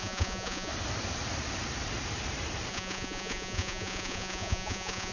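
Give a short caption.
Wide, low waterfall in heavy flow, water pouring over a rock ledge: a loud, steady rush of falling water.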